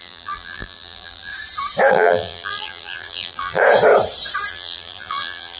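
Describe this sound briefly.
A dog barking.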